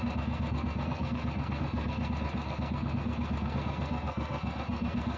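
Royal Enfield single-cylinder four-stroke engine idling steadily with an even, rapid beat.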